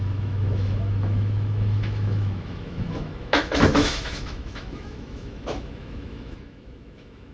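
A steady low hum that cuts off about two and a half seconds in, then a door opened and shut with a couple of sharp knocks around four seconds in, and a lighter knock near six seconds.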